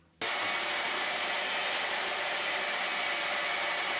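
Electric meat grinder with a sausage-stuffing nozzle running steadily, its motor whining as it pushes mince into a collagen casing. The motor starts suddenly about half a second in.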